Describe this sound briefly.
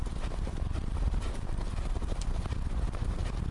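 Hoofbeats of harness-racing horses pulling sulkies at speed, a rapid clatter of many hooves over a loud, steady low rumble from the moving start car.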